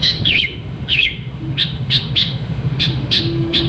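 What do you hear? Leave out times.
Sooty-headed bulbul (kutilang) singing continuously, with rapid runs of chirping notes in clusters separated by short pauses.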